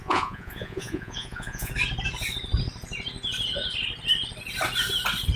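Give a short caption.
Birds chirping in many short high chirps throughout, faint, with a few sharp clicks scattered among them.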